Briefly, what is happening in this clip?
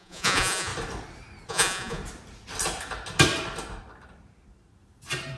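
Handling noise from work on a large rear wing bolted to a car's boot lid.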